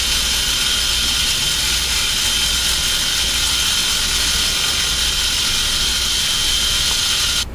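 Face mill on a Bridgeport milling machine taking a facing pass across rusty steel angle iron: a steady hissing cut with a thin high-pitched whine, which cuts off suddenly near the end.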